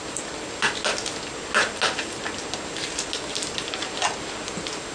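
Plastic bottle of hydrogen peroxide being uncapped and handled: a few sharp clicks and taps in the first two seconds, then lighter ticks.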